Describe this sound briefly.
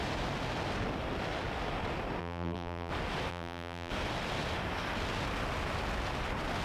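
Wind rushing over the camera microphone during a descent under an open parachute canopy, a steady loud rush.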